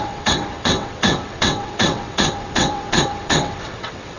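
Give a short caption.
Hammer striking a steel rod clamped in a bench vise, bending it into a pump handle.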